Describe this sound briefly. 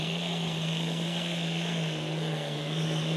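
Turbocharged diesel pulling tractor engine running hard under load.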